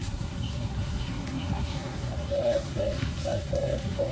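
An animal calling outdoors: a short note repeated again and again, some ending in an upward hook, over a steady low background rumble.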